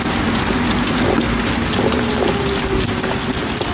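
Pet stroller's small wheels rolling over paving stones, with a single sharp knock about one and a half seconds in.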